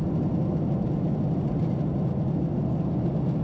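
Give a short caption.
Steady cabin noise inside a Boeing 747-8 climbing after takeoff: a deep, even rush of airflow and GE GEnx engines at climb power, unchanging throughout.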